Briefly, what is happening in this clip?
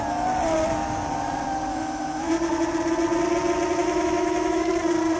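Brushless motors and 4-inch propellers of an FPV quadcopter whining steadily.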